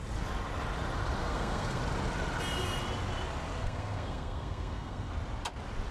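Steady road-traffic rumble, with a brief high-pitched tone about three seconds in and a single sharp click near the end.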